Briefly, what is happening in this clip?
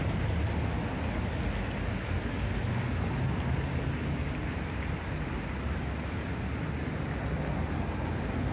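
Road traffic on a busy city street.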